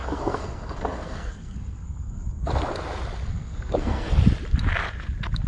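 Water sloshing and gurgling in irregular splashes over a steady low wind rumble on the microphone, getting louder about four seconds in.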